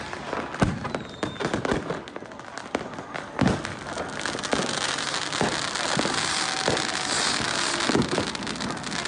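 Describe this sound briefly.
Many fireworks going off at once.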